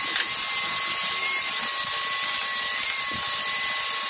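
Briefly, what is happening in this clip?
TIG welder arc on stainless steel.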